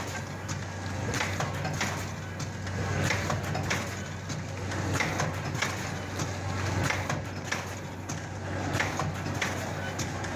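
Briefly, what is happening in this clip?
Vertical form-fill-seal powder packaging machine running.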